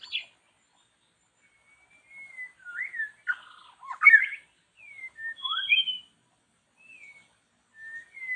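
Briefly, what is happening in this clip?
A songbird singing rapid, varied whistled phrases in short bursts, with brief pauses between them.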